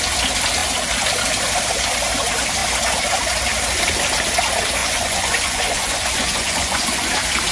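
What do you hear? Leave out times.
A small waterfall trickling down a rock face and splashing into a shallow pool: a steady rush of falling water.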